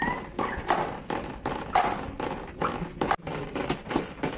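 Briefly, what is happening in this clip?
Kitchen knife chopping vegetables on a plastic cutting board: irregular taps and knocks of the blade striking the board as okra, onion and tomato are sliced.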